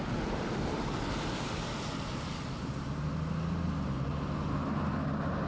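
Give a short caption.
Cars passing on a wet road.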